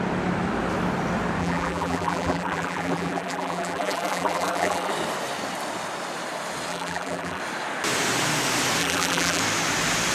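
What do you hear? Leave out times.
Street traffic: cars and double-deck buses passing on a city road.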